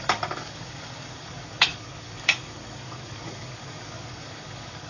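A metal ladle knocking lightly against a clay cooking pot, three short clicks in the first half, over a steady low hum.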